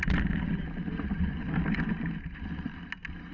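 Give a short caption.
Mountain bike rolling downhill over a dirt trail strewn with dry leaves: a steady rumble of knobby tyres on the ground, with frequent irregular knocks and rattles of the bike over bumps.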